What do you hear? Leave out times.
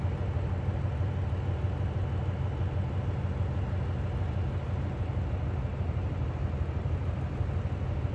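KiHa 183 series 1000 diesel railcar train pulling away.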